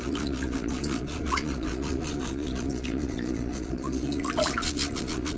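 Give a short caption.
Metal foot file rasping over the dry, flaky skin of a foot's sole and heel in quick, steady strokes, scraping off dead skin.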